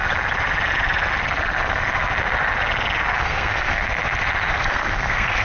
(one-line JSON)
{"title": "Linum, Fehrbellin, Allemagne - Frog Chorus", "date": "2022-04-19 12:30:00", "description": "Frog chorus recorded along ponds at Linum, Brandeburg (the \"Stork village\")\nZoom H5 + Audio Technica BP4025", "latitude": "52.77", "longitude": "12.88", "altitude": "33", "timezone": "Europe/Berlin"}